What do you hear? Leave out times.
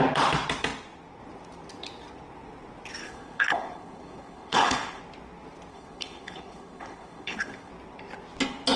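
Eggs cracked one by one on the rim of a stainless steel pan.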